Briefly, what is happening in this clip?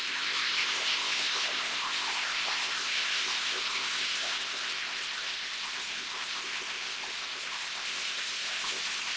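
Steady water sound: an even hiss that does not change.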